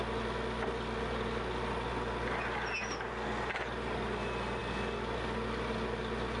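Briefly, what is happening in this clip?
Borewell drilling rig running steadily: a loud, constant machine drone with a few brief knocks from the drilling.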